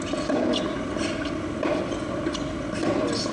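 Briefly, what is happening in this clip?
Tennis ball knocks.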